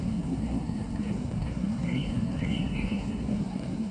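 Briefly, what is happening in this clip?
Bucher street sweeper on a Mercedes-Benz truck working the gutter: its diesel engine running with the spinning side brush scrubbing litter, a steady dense rumble and hiss.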